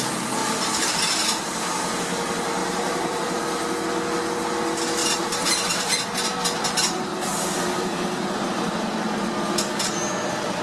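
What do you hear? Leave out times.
Inside a Heuliez GX 417 bus: the engine and drivetrain drone steadily, their pitch drifting up and down, while interior panels and fittings rattle and clink.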